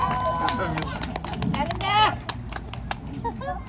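Performers' voices calling out on stage, with one loud shout about two seconds in and a few short sharp taps.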